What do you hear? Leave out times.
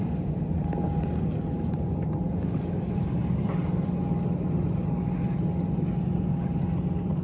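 A steady low motor hum with a thin, steady whine above it, unchanging throughout, and a few faint ticks.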